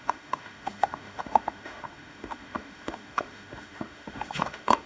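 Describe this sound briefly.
Screwdriver driving a wood screw through a metal lathe faceplate into a wooden bowl blank.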